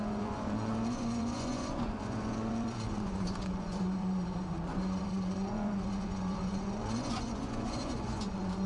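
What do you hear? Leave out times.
Renault Clio Sport F2000 rally car's 2-litre four-cylinder engine at full effort on a rally stage, heard from inside the cabin. The engine note climbs and drops again and again through gear changes, braking and hard acceleration.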